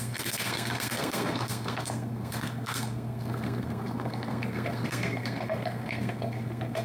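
Irregular light clicks and crinkling from a plastic packet of garlic being opened and shaken out, the dry garlic pattering into a plastic food-processor bowl; the clicks are densest in the first three seconds and thin out after.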